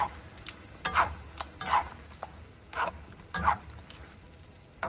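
A spatula stirring and scraping through a simmering tomato, beef and egg sauce in a honeycomb-textured stainless steel pan, in about six sweeps spaced under a second apart. The sauce is being stirred as it thickens with cornstarch slurry.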